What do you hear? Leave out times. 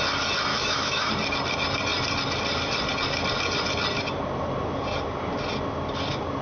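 Ginger being grated on a metal grater.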